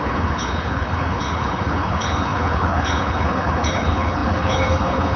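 Distant diesel-hauled freight train approaching: a steady low rumble and hiss. Over it, a short high ding repeats evenly about once a second.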